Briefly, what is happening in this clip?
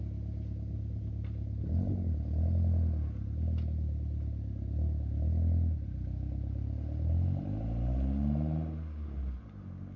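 Mitsubishi Colt Ralliart's 1.5-litre turbocharged four-cylinder engine running, with a string of short throttle blips.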